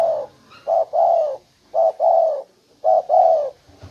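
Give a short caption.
Spotted dove cooing.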